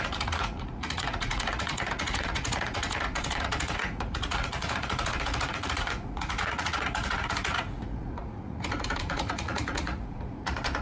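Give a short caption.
Fast typing on a 1994 IBM Model M's buckling-spring keys.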